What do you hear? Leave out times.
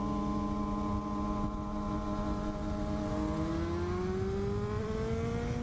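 Sport motorcycles riding at speed, engines humming at fairly steady revs over wind rush on the microphone.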